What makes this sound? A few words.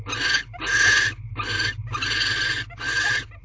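barn owl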